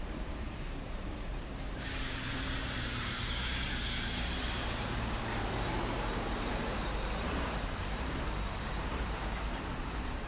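Large buses' diesel engines running with a steady low rumble as they drive slowly past at close range. About one and a half seconds in, a loud hiss of compressed air starts suddenly, lasts about three seconds and fades away.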